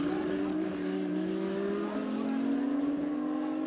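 GT race car engines accelerating, their pitch rising steadily.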